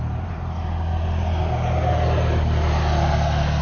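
A motorcycle passing by. Its engine swells to its loudest about three seconds in, over a steady low hum.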